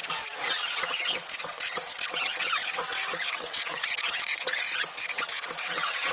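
Steel trowel scraping mortar and tapping hollow clay bricks into place on a brick wall: a rapid, irregular clatter of clicks and scrapes.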